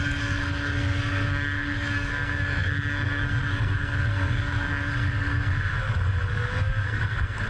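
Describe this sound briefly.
A 1981 Arctic Cat El Tigre 6000's 500cc two-stroke engine running hard at racing speed.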